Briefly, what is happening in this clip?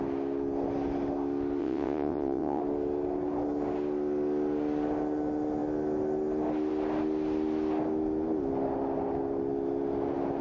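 Honda CG Start 160 single-cylinder four-stroke engine run at full throttle with its air filter removed, climbing in pitch through the gears. Several upshifts mark sudden drops in pitch, the last two far apart as it pulls slowly toward top speed.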